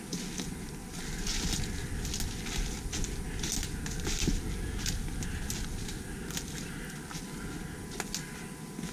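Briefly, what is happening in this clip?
Footsteps crunching and crackling over the rocky forest floor: irregular sharp crackles and snaps, with a low rumble on the microphone at times.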